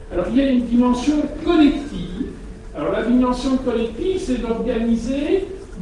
Centre, Ottignies-Louvain-la-Neuve, Belgique - A course of social matters
A course of social matters, in the big Agora auditoire.
Ottignies-Louvain-la-Neuve, Belgium, 11 March 2016, 15:20